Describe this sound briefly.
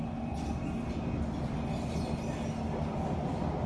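Interior of a C151 metro train with permanent-magnet synchronous traction motors running at speed on elevated track.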